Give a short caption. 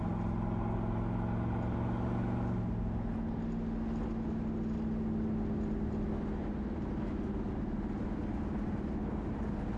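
Engine of a custom GT350 Mustang convertible with Holley Sniper EFI, running as the car is driven along the road.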